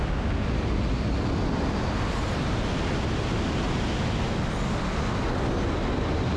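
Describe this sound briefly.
Loud, steady wind buffeting the microphone.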